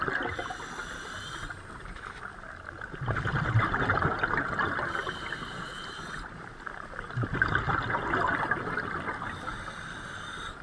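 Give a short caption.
Scuba diver breathing through a regulator underwater: a short hiss on each inhalation.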